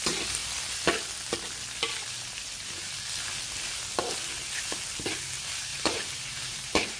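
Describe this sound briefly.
Frog pieces sizzling in hot oil in a metal wok while a metal spatula stir-fries them.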